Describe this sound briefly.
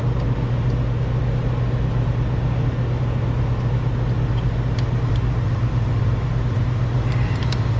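A steady low mechanical hum throughout, with a few faint clicks of a screwdriver against metal parts around the throwout bearing.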